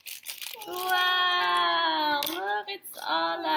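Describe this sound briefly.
A toddler's high voice singing and babbling in short phrases that slide up and down in pitch. Between phrases a clear plastic wrapper crinkles.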